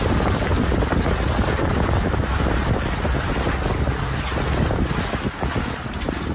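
Wind buffeting the microphone on a small boat at sea, a gusty rumbling rush with the wash of water beneath it, easing off near the end.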